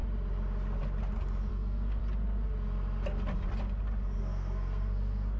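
Caterpillar 304 mini excavator's diesel engine running steadily, heard from inside the cab, while the hydraulics lower the stick. A few light clicks and knocks come through about a second in and again near the middle.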